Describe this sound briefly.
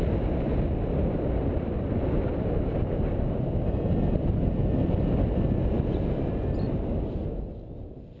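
Wind rushing over the microphone of a paraglider pilot in flight: a loud, steady, low rumble.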